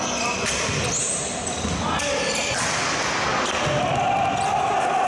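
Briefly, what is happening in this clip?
Handball game sound in a reverberant sports hall: players and people courtside shouting and calling over each other, with the ball bouncing on the court.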